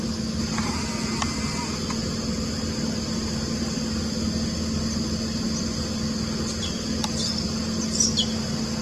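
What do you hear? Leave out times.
Outdoor ambience: a steady high-pitched insect drone over a constant low hum.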